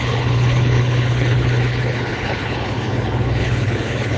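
A steady low drone like a distant motor, over a light outdoor wind hiss.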